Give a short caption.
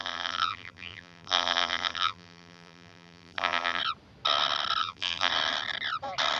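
Kingfisher nestlings begging with repeated harsh calls.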